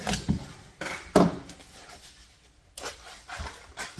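A knife slitting the tape on a small cardboard box, then the box being handled and its flaps pulled open: scattered short scrapes and knocks, the sharpest about one and a half seconds in.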